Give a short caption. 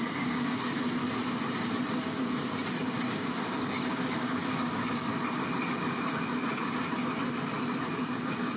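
Zillertalbahn narrow-gauge steam train going past.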